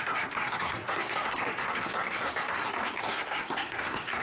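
Applause: many hands clapping in a dense, steady patter.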